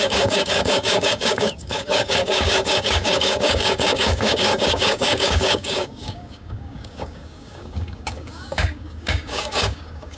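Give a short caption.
Hand saw cutting through wood in quick, rhythmic back-and-forth strokes, in several bouts with short pauses between them.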